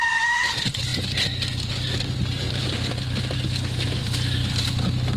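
A car's tires give a high squeal for about a second. Then the engine runs with a steady low hum and road noise, heard from inside the moving car.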